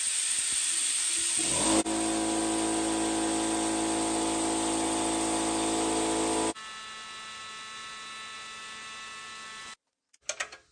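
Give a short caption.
Compressed air hissing through a fluid evacuator.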